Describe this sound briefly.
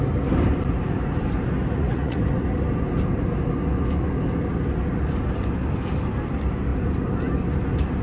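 Airliner cabin noise: the steady rumble and rush of the engines and airflow heard from inside the passenger cabin.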